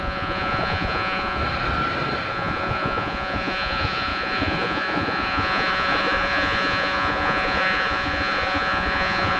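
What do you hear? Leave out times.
Twin turbofan engines of an Airbus A300 freighter running steadily at low power as it taxis, with a constant high whine over a rumbling roar.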